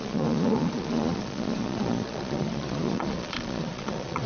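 Low rumbling noise with several sharp clicks in the second half, as a metal pen-like tool is set against the windshield glass at the drill hole.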